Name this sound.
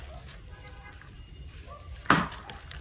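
axe chop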